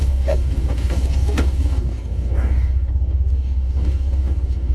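Low, steady rumble of a 4x4's engine and drivetrain crawling slowly over a dirt and rock trail, heard from inside the cab, with a few sharp knocks in the first two seconds.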